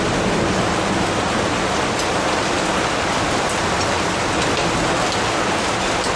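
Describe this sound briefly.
Steady rain falling, with scattered sharp drop ticks.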